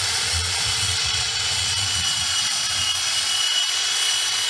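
Bosch EasyCut 12 cordless 12-volt nanoblade saw running with a steady whine as its small chain blade cuts into the fat of a string-tied roast joint.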